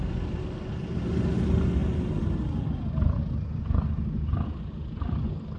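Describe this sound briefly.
4x4 pickup engine revved again and again in deep soft sand.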